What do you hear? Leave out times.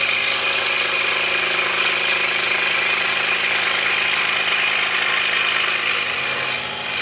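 DeWalt scroll saw running steadily, its blade reciprocating as it cuts through 3/4-inch poplar along a curved puzzle pattern, with a few brief dips in level.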